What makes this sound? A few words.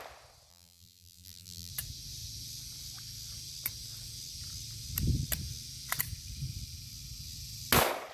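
pistol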